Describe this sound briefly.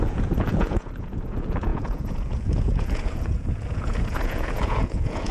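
Transition Patrol enduro mountain bike descending a rough dirt trail: tyres crunching over dirt and stones while the bike rattles and clatters over bumps, with wind buffeting the microphone.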